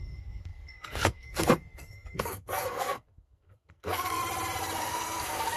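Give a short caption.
Cordless drill driving a hole saw through house wrap into the wall's wood sheathing.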